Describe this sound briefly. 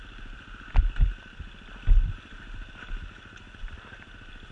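Enduro motorcycle engine running steadily while the bike picks its way over a rocky trail, with scattered knocks, clatter and low thumps from the bike jolting over stones.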